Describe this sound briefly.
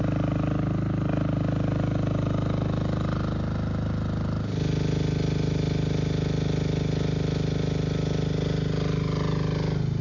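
A Chinese mini excavator's small engine running steadily, its note shifting in steps a few times as the machine is worked.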